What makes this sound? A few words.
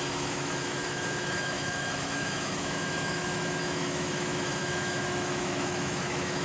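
diesel generator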